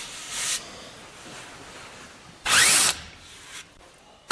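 A hand brushes across a wooden timber joint, then a power drill gives a short burst about three seconds in, its pitch rising as it spins up. A second, briefer noise comes near the end.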